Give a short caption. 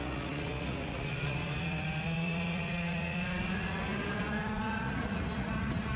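Rotax DSB two-stroke kart engine under racing load, held high in its revs and briefly dropping and climbing again as the kart lifts and accelerates through corners.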